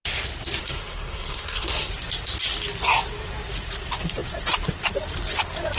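Sesame seeds being sprinkled by hand onto pastry turnovers: faint, irregular little ticks and pattering.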